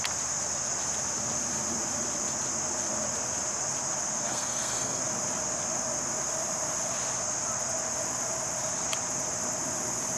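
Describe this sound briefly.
Summer insect chorus: a steady, unbroken high-pitched trill with a fainter steady lower tone beneath it and a few soft clicks.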